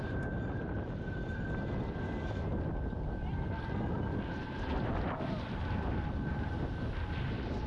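Steady rushing noise of wind and water under way, with a low rumble and a thin, steady high whine.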